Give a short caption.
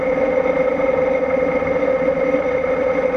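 CNC milling machine spindle running with a small end mill cutting the spiral flutes of a steel tap blank turned on a rotary fourth axis: a steady whine of several tones with cutting noise.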